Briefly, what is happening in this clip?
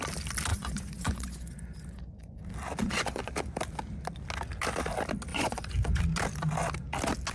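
Footsteps crunching and crackling on frozen lake ice and crusty snow-ice, an irregular run of sharp crisp steps with a few heavier thuds.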